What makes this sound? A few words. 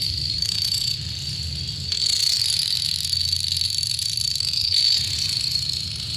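dominoes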